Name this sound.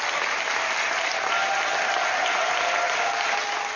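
applause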